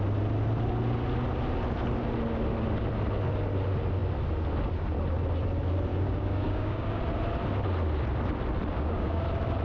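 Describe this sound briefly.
Car engine running steadily on the move, a low drone mixed with road and wind noise.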